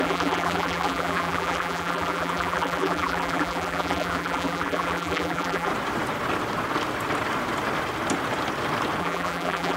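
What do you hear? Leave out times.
Steady rain: an even, dense patter of falling rain, with a few faint sharper drop ticks.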